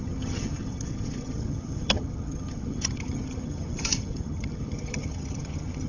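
Pedal-driven fishing kayak moving through the water: a steady low rumble with a faint hum, and three sharp clicks about a second apart midway through.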